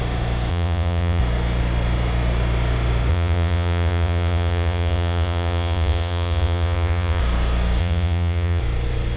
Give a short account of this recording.
On the platform, Train traveling through, Trains arrive at the station, Binaural recordings, Zoom H4n+ Soundman OKM II